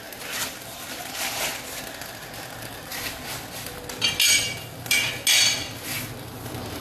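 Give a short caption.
Handling noises.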